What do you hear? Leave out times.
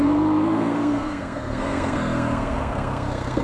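Motorcycle engine running while riding, its pitch rising and falling as the throttle is opened and closed.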